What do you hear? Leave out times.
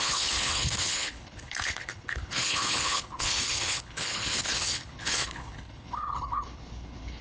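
Aerosol can of air filter oil hissing in a series of spray bursts.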